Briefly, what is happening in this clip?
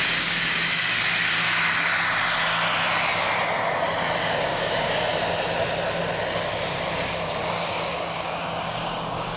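Large radio-controlled scale model of an AS350 Écureuil helicopter running on the ground, lifting off and flying: a steady whine of its drive and rotor blades that swells and fades as the model moves about and passes by.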